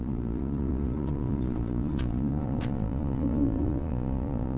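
The 2021 Lexus RC F Fuji Speedway Edition's 5.0-litre naturally aspirated V8 running under way on a race track, with a steady engine note and tyre and road noise, heard from inside the cabin.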